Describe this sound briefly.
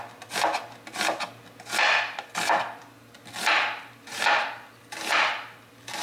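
Chef's knife slicing an onion on a bamboo cutting board: a few light clicks.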